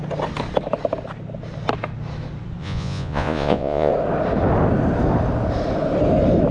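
Skateboard wheels rolling on rough asphalt. A few sharp clicks and knocks come in the first half, then a steady rolling rumble builds from about three and a half seconds in and grows louder as the board picks up speed.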